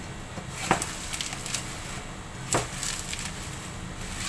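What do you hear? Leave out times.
Raw curly kale leaves crinkling and crunching as hands squeeze and massage them in a bowl, in irregular rustles and crackles.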